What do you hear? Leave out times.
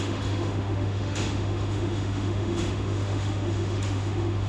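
Commercial tumble dryer running with a load of bed linen tumbling in the drum.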